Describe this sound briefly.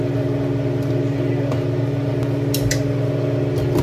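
Steady hum of a kitchen appliance motor running. Over it come light clinks and knocks of cooking utensils against a soup pot.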